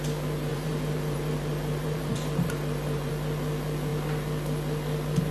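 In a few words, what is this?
hum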